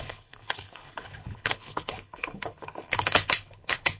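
A stiff clear plastic blister tray and cardboard card from action figure packaging being handled: irregular crackles, clicks and taps of the plastic, with a louder flurry a little past three seconds in.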